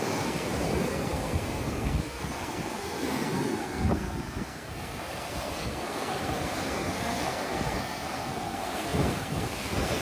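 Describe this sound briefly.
Sea surf breaking and washing on the shore, with wind buffeting the microphone.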